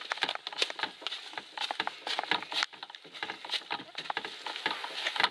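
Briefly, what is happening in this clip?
Footsteps walking a forest portage trail at a steady pace, crunching twigs and dry leaves underfoot.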